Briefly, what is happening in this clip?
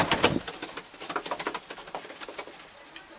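Domestic pigeons in a loft.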